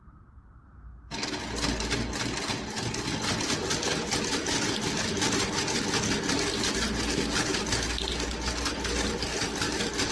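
Juita JT20U-63Z zigzag sewing machine starting up about one and a half seconds in and stitching fabric at speed, a fast, even clatter of needle strokes, then stopping suddenly about a second before the end.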